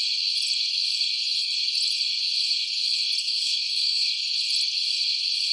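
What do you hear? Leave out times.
Steady, high-pitched chorus of insects, with an even pulsing in its highest notes.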